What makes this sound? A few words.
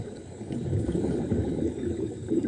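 bubbles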